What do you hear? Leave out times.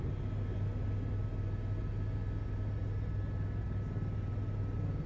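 Helicopter in flight heard from inside the cabin: a loud, steady drone with a deep hum and a faint high whine on top, unchanging throughout.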